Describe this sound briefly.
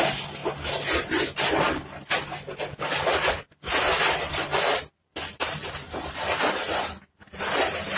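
Latex modelling balloons squeaking and rubbing against each other and the hands as they are twisted into a flower shape, in uneven bursts. The sound cuts out abruptly a few times.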